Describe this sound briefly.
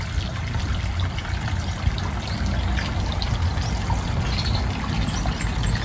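Small aviary birds, canaries and finches, chirping in many short, quick calls over the steady trickle of water running down a small rock waterfall into a pond.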